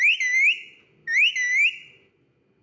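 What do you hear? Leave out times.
Rose-ringed parakeet giving four loud whistles.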